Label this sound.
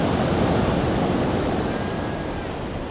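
surf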